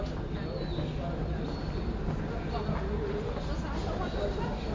cologne -bonn, airport, check in - koeln-bonn, flughafen, check in
menschen und geräte am check in
project: social ambiences/ listen to the people - in & outdoor nearfield recordings